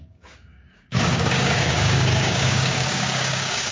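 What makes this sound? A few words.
pneumatic wrench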